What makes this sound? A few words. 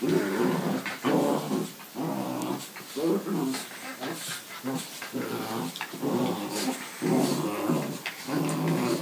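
dog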